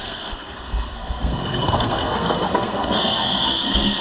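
Scuba regulator breathing heard underwater. A short inhale hiss ends right at the start, a gurgling rush of exhaled bubbles follows from about one and a half seconds in, and another inhale hiss begins near the end.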